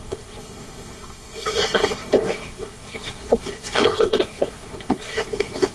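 Light clicks, taps and scrapes of a plastic interior door panel and its wiring being handled and fitted against a pickup truck's door, with a short cluster of knocks just past three and a half seconds in.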